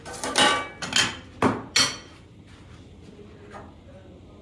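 Kitchenware clinking and clattering: four sharp strikes of dishes and a pot, each with a short ring, in the first two seconds.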